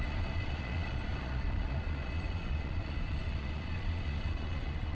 Building Construction, Next to the construction site, birds, traffic sound
Bade District, Taoyuan City, Taiwan